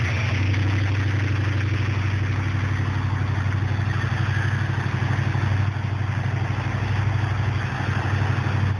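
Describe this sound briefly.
An engine running steadily.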